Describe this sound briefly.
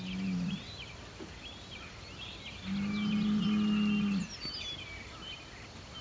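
Hereford bull bellowing in a challenge to rival bulls nearby.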